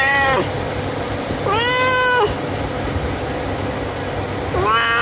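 Adult domestic cat meowing three times, each call about two-thirds of a second long, rising in pitch at the start and then held.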